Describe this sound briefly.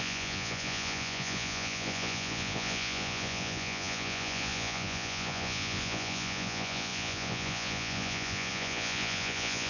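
Pakistan Railways' Business Express passenger train running at speed, heard from its coach window: the steady, loud rumble and rattle of the wheels on the track, with scattered clicks.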